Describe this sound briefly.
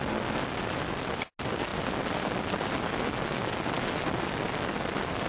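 Ginetta race car at speed heard from inside the cockpit: the engine running hard under loud wind rush.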